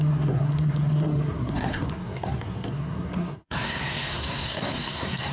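Spatula stirring and scraping thick dal in a clay pot, with scattered scrapes and clicks as the cooking food sizzles. About two-thirds of the way through the sound cuts out for a moment and comes back as a steadier sizzling hiss.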